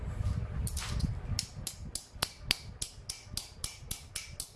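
Ball-peen hammer striking a 1.2 mm mild steel hinge plate on an anvil in quick, even blows, about four a second. The blows curl the plate's edge around a nail to form the hinge knuckle. The steady run of blows starts about one and a half seconds in, after a couple of separate strikes.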